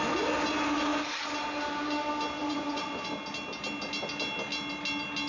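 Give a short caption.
A long freight train of autorack cars rolls past with a steady rumble of wheels on rail, a high steady squeal and rapid clicking from the wheels.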